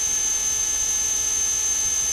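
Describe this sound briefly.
Steady electrical hum with a faint high-pitched whine, unchanging throughout.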